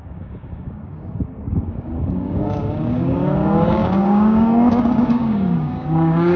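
Car engine accelerating hard, its pitch climbing steadily, then dropping once near the end at an upshift and climbing again.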